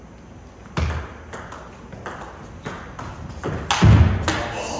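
Table tennis rally: a celluloid-type ball clicking off paddles and bouncing on the table, quick hits about every half second. About four seconds in there is a louder hit with a thud.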